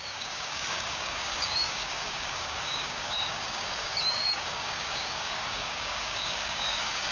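Nature ambience: a steady, even rushing hiss with scattered short, high bird chirps, about one every second or so.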